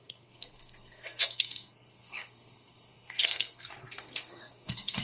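Soft rustling and scraping of paper packaging as a large art print is drawn out and lifted, in a few short bursts about a second in and again from about three seconds.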